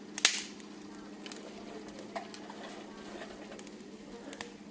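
Dry twigs being fed into a small wood fire: one loud, sharp snap about half a second in, then a few lighter cracks and crackles.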